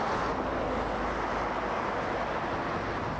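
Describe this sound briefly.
Steady road traffic noise from a dual carriageway: the continuous rush of tyres and engines of passing lorries and cars.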